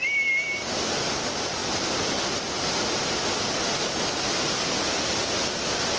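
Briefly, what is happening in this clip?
Steady, loud roar of whitewater pouring over a rocky waterfall and rapids, an even rushing noise throughout.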